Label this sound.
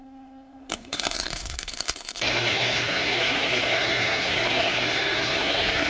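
belt grinder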